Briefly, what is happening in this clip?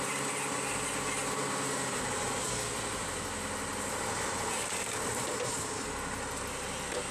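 Diesel engine of a wheel loader running steadily under load while its hydraulic stump-pulling grapple grips, splits and tears a tree stump out of the ground.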